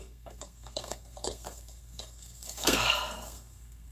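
A woman crying takes one sharp, tearful breath about three seconds in. Around it are faint rustles and light clicks of a crocheted blanket being handled.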